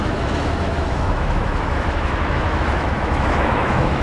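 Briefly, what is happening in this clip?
Road traffic going by, with a few swells as cars pass, over the steady low rumble of a motorcycle engine idling close by.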